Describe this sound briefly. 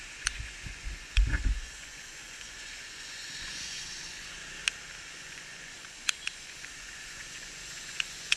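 KTM 200 Duke's single-cylinder engine rising and falling in pitch as the bike rides through heavy rain, under tyre and spray hiss from the wet road.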